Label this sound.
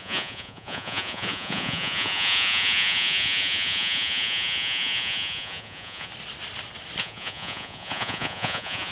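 air mattress pump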